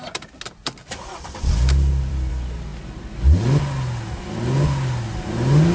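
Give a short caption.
Mercedes-Benz SLK 350's 3.5-litre V6 engine started.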